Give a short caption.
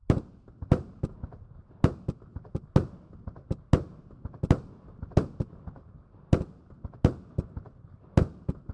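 RedWire Blue Peony 25-shot, 25 mm fireworks cake firing.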